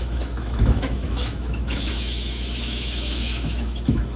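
Aerosol cooking spray hissing: a short spritz, then a steadier spray of about two seconds. Before it, a wooden spoon gives a soft knock in a stainless stockpot.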